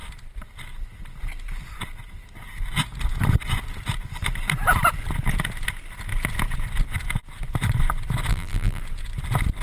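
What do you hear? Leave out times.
Mountain bike riding down a rough dirt singletrack: wind buffeting the rider-mounted camera's microphone with a steady low rumble, over the bike's constant rattle and clatter of chain and frame on the bumpy trail.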